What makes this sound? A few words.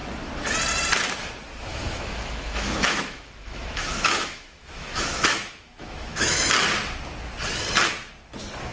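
hammer and power driver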